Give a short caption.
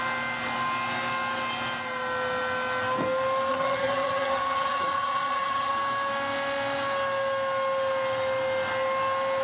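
Router spinning up to speed.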